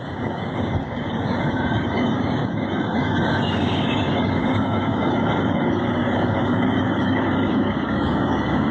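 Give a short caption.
DF7G-C diesel shunting locomotive running and drawing closer along the track.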